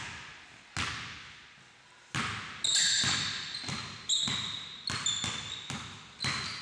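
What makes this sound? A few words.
basketball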